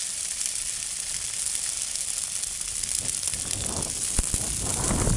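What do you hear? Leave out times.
Dry field grass burning along a flame front: a dense, steady crackle and hiss.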